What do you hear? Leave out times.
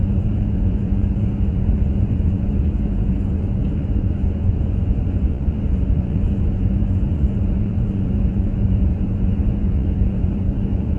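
Container ship underway: a steady low rumble of its engine and machinery, with a constant low hum running through it.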